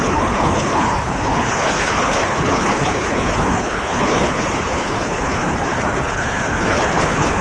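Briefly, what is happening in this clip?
Strong wind buffeting an action camera's microphone in uneven gusts, with skis moving over snow.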